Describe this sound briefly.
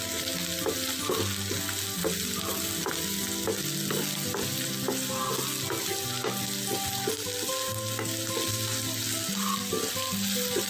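Sliced onions sizzling in hot sunflower oil in a nonstick pan as they are sautéed toward browning. A wooden spatula stirs them, with sharp knocks against the pan now and then.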